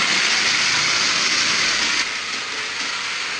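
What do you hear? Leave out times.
Lego 9V trains running on the track: a steady whirring rattle of the motors and wheels on the rails, louder at times as a train passes close, with a few sharp clicks.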